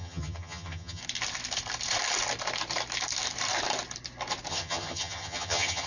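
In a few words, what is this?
foil wrapper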